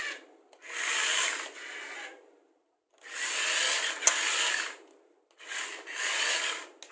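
Huina 1567 1:24-scale RC wheel loader's small electric motors and plastic gears whirring in four bursts of a second or two each, with short pauses between, as the toy drives and turns. One sharp click comes about four seconds in.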